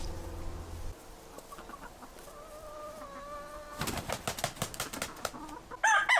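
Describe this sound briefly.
Chickens clucking.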